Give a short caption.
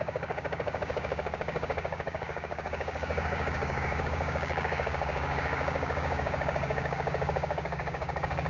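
Light two-bladed helicopter approaching, hovering low and setting down, its main rotor beating in rapid, steady pulses over a low engine drone.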